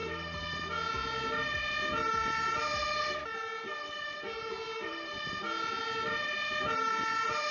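Two-tone siren of a Magirus aerial-ladder fire truck, switching back and forth between a high and a low note. The truck's engine rumbles underneath for the first few seconds. The sound cuts off suddenly near the end.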